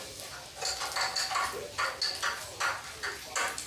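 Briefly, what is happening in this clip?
Forks clinking and scraping on ceramic plates as two people eat cake: a scatter of short, light, irregular clicks.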